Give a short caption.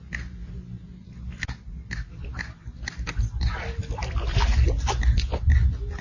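A hooked fish thrashing and splashing at the surface by the line.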